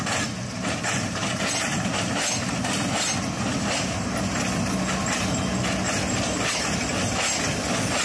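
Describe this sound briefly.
Twin RGE-24 diesel-electric locomotives running past with a low engine drone.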